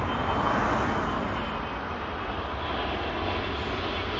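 Airbus A380 airliner on final approach passing low, its four jet engines giving a steady rushing rumble with a faint high whine.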